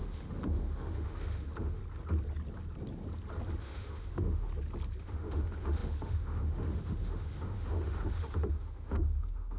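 Double-bladed kayak paddle dipping and splashing in lake water stroke after stroke, under a heavy rumble of wind on the microphone.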